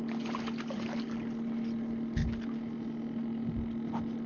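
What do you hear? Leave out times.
Steady hum of an electric trolling motor holding the fishing boat, with scattered short rustles and knocks as a fish is reeled to the boat and landed.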